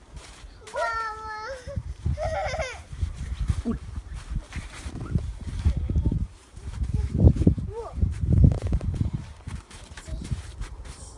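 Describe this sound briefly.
A small child's high-pitched vocalizing without words.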